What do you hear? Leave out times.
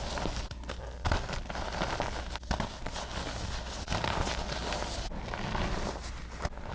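Hands crushing flower-shaped blocks of reformed gym chalk into a bed of loose chalk powder: continuous crunching and crackling, with many sharp snaps as the pieces break apart and crumble.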